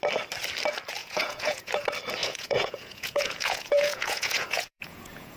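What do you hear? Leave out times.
Pestle pounding chili and palm sugar paste in a mortar.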